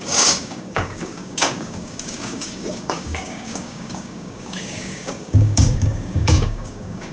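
Slow cookers being handled and set down on a kitchen counter: a few light clunks and clicks early on, then a heavier thud and two sharp knocks about five and a half seconds in as a black slow cooker is set down on the stone countertop.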